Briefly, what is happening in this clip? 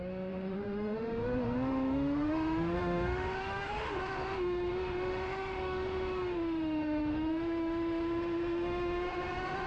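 Racing superbike engine recorded onboard, running at high revs. The pitch drops and climbs again several times as it comes off and back onto the throttle.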